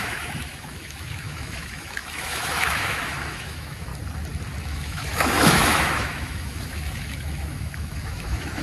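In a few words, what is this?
sea waves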